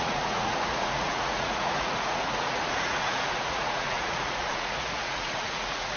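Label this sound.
thunderstorm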